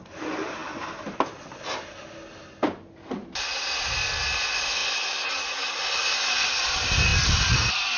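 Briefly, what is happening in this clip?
Footsteps and a few knocks of lumber being handled.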